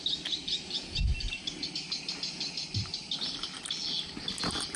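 Insects chirping in a steady, fast, high-pitched pulse of about six chirps a second, with a couple of soft low thumps.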